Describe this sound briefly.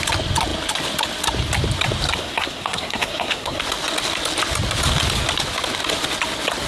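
Close, loud mouth sounds of eating: a rapid run of lip-smacking and chewing clicks as grilled fish is eaten with the mouth open, with a few dull low thumps of handling.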